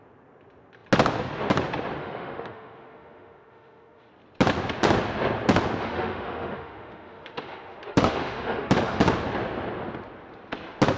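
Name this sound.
fireworks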